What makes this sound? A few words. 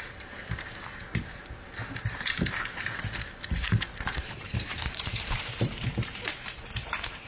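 puppy claws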